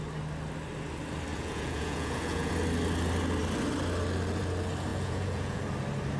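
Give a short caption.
Minibus engines running as the buses drive past close by.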